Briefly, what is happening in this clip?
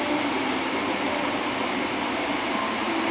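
Steady airliner cabin noise during the climb just after takeoff: jet engines and rushing air heard from a passenger seat.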